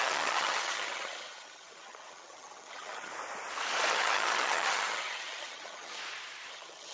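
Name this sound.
ocean waves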